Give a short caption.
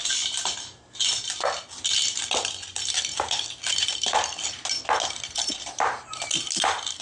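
Small plastic ball toy clinking and rattling in short, irregular bursts as a cockatoo picks it up, drops it and knocks it about on a wooden floor.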